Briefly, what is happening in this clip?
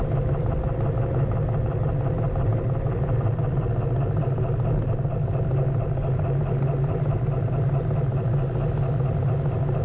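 Onewheel electric board rolling over city pavement, heard from a camera mounted on the board: a steady low rumble of the tyre and hub motor, with a faint hum that drifts slightly in pitch as the speed changes.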